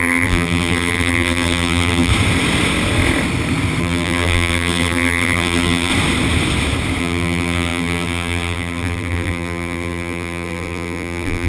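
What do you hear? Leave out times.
Kawasaki KX125 two-stroke motocross bike's engine revving up and down through the gears as it is ridden hard, heard from the rider's onboard camera.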